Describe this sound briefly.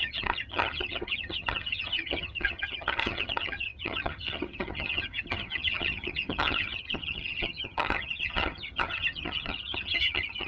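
A flock of young Silver Laced Wyandotte chicks, about 38 days old, peeping continuously in many short, high, overlapping chirps. Scattered short clicks are heard among the peeps.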